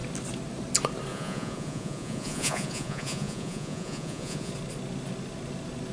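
Mostly quiet: faint small clicks and handling noises as a shake is sipped through a straw from a foam cup, with a couple of sharper clicks about half a second in.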